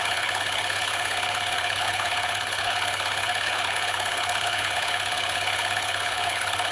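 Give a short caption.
A steady mechanical whirring drone that holds several constant tones, from a low hum to a thin high whine, unchanging in level throughout.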